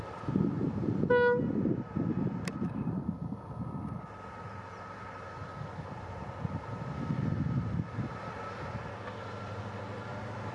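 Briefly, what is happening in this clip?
WDP4D diesel locomotive's EMD 16-cylinder two-stroke engine approaching with its train.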